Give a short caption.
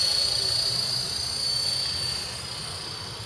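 Electric KDS 450 RC helicopter flying.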